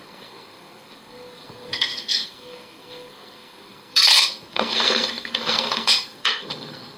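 Metal spatula clinking and scraping against a metal baking tin and a ceramic plate as a piece of cake is lifted out and set down. Two light clinks come about one and a half seconds in. About halfway through there is a sharp clatter, then a second or so of scraping and a few short clicks near the end.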